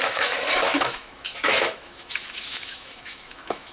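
Cardboard and paper box contents being handled: rustling with a louder rustle a little under halfway through and a few light clicks and knocks near the end.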